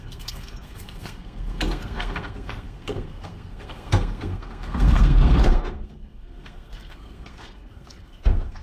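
A bunch of keys jangling and clicking against a door lock, with a heavier rattle and knock about five and a half seconds in and a single knock near the end.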